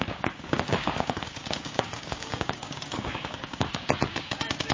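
Several paintball markers firing at once: rapid, overlapping streams of sharp pops, many a second, with one very even fast stream near the end.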